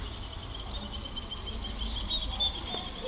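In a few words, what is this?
rooster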